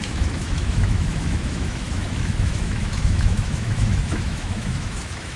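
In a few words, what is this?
thunderstorm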